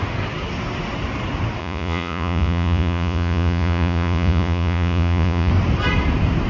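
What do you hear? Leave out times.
New York City subway train (a 6 local) approaching and pulling into an elevated station, its wheel-on-rail rumble building as it comes.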